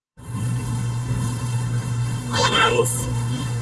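Outdoor air-conditioning unit running close by with a steady low hum and rushing noise, really loud, starting about half a second in, with wind on the microphone.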